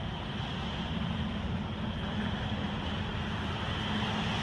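Pickup trucks driving past on a wet road: a steady noise of tyres on the wet pavement and engines over a low rumble.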